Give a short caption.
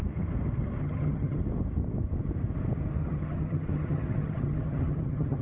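Wind buffeting the microphone over the steady low rumble of an electric skateboard's wheels rolling on an asphalt path.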